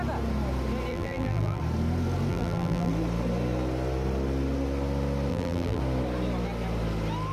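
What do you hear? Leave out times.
Tractor diesel engines running loud, revving up and dropping back several times in slow swells, with a crowd's voices mixed in.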